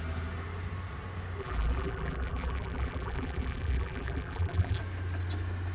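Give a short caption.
Diesel engine of heavy earthmoving machinery running steadily under work.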